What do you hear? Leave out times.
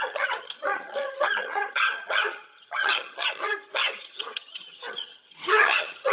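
Dog barking in rapid, nearly unbroken volleys, with a few short pauses.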